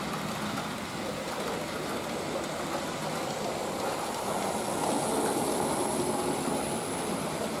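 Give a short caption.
Model railway trains running on the layout's track: a steady rolling rumble of metal wheels on rail with electric motor hum, from the Märklin BR96 steam locomotive model pulling its train of coaches around the curves.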